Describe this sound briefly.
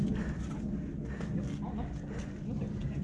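Indistinct voices of people talking at a distance, over a low steady background.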